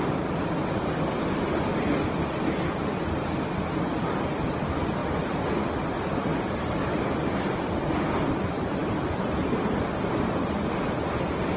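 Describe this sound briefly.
Subway train running between stations, heard from inside the car with the doors shut: a steady, loud running noise from the wheels and running gear.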